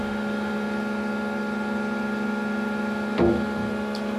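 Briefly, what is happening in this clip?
Steady low electrical hum throughout.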